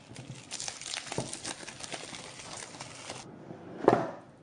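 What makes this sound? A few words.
plastic wrap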